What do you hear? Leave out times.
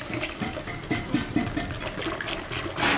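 Wire whisk beating in a glass mixing bowl, with rapid clicking strokes against the glass.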